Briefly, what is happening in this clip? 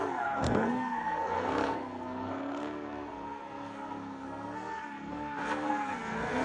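Dodge Charger doing donuts: the engine revs up and down over and over while the rear tyres squeal steadily against the pavement.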